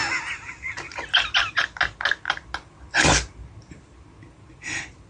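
Close breathy noises: a run of short puffs of breath, about five a second, then one loud burst of breath and a fainter one a couple of seconds later.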